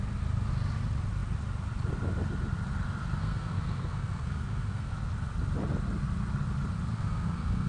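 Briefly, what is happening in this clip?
Honda Scoopy 110 scooter's single-cylinder engine running steadily while riding in slow motorcycle traffic, under a heavy, steady low rumble. A faint steady whine sits above it, and a few brief swells from nearby motorcycles pass.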